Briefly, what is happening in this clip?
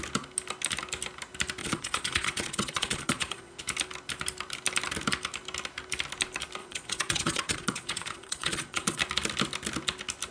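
Typing on the AULA F2088 (Fireshock V5) mechanical keyboard with clicky KRGD blue switches: a dense, quite loud clickety-clackety run of keystrokes.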